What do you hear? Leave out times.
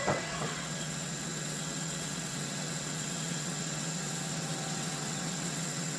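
Haas CNC mill spindle running a ball end mill to deburr the edges of a billet aluminium part.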